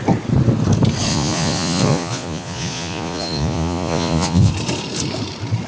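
Wind buffeting the microphone in gusts over the wash of rough sea along a fishing boat's side.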